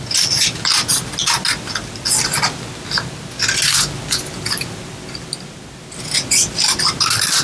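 Small craft scissors snipping through a paper strip in a run of short, irregular cuts, with a pause of about two seconds past the middle before the snipping resumes.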